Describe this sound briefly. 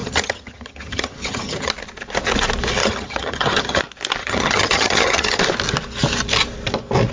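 Cardboard backing and clear plastic blister of a toy car's retail package being torn open and crinkled by hand: continuous crackling and rustling full of small cracks.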